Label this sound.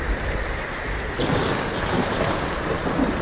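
thunderstorm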